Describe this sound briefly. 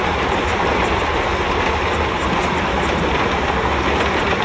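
Steady rushing noise with a faint crackle, evenly spread from low to high, that does not change.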